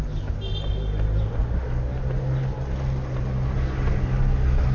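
City street traffic: a motor vehicle's engine running close by as a steady low rumble, with a brief high-pitched chirp about a second in.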